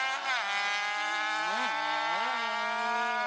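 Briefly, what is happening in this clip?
Several 50cc racing motorcycles at full throttle, their small engines revving high. Each engine's pitch climbs steadily and drops sharply at each upshift as the bikes accelerate past and pull away.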